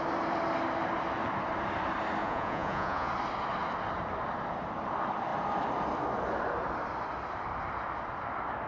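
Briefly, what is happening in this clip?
Dual-carriageway traffic: lorries and cars passing one after another, the tyre and engine noise swelling as each vehicle goes by and easing between them.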